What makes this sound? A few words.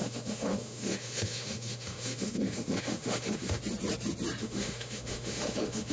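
cloth wiping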